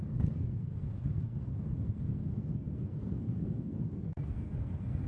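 Steady low rumble of a vehicle on the move, with wind buffeting the microphone.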